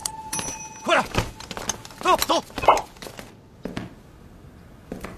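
A held flute note from the background score ends about a second in. It is followed by a few short sounds that slide up and down in pitch, and later by two faint knocks.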